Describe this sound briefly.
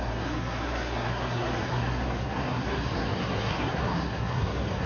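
City street traffic: a steady rumble of passing motor vehicles.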